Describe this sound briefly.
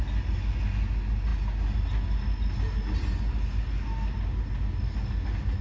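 Diesel freight train passing.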